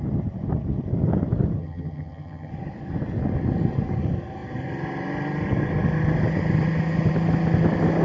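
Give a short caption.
Yamaha two-stroke outboard motor driving a small boat under way.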